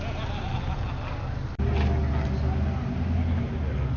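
Low, steady engine rumble, as of a car idling, under background chatter of people. The sound breaks off for an instant just under two seconds in and comes back with the rumble louder.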